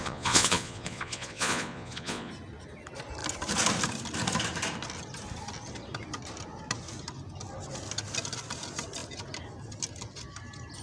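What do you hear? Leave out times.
Dobaz pigeons in a loft.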